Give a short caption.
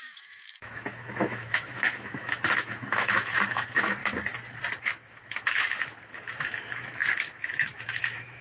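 Fresh banana leaves rustling and crackling as hands fold and tear them.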